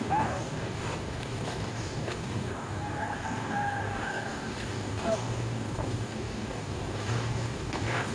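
A rooster crows once: a long, drawn-out call that starts about two and a half seconds in and lasts about a second and a half. Earlier, about half a second in, there is a short rising-and-falling call, and faint high ticks run through the background.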